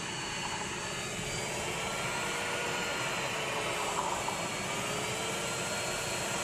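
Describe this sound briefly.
Steady rush of air over the cockpit of a 304CZ sailplane in flight. Over it, the variometer's audio tone slides slowly up and down in pitch, following the changing climb and sink rate.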